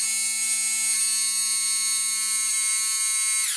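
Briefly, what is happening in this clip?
Small electric water pump of an RC submarine's ballast system running steadily with a high whine as it pumps water into the ballast tank.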